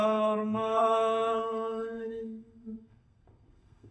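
A man singing a hymn unaccompanied, holding long notes through its closing phrase, which ends about two and a half seconds in.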